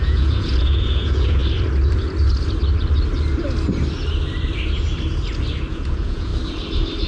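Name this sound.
birds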